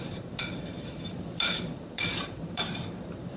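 A spoon clinking against a dish about six times, with faint scraping between the clinks, as thick, sticky sweet potato batter is scooped and worked by hand.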